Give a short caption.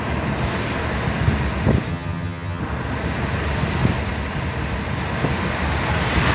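Steady road and engine noise of a moving car, heard from inside the cabin.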